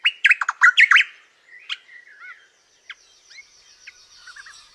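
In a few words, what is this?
birds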